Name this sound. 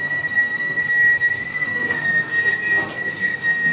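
whistle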